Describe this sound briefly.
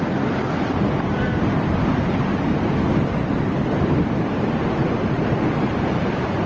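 Ocean surf breaking and churning against rocks.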